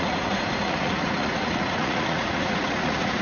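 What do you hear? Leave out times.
Kenworth semi-truck's diesel engine running steadily at low revs while the rig creeps slowly, bringing the lowboy's detachable neck up to the trailer deck.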